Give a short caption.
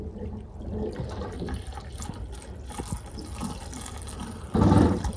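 Fuel pouring from a plastic jerry can through a funnel and hose into a car's filler neck.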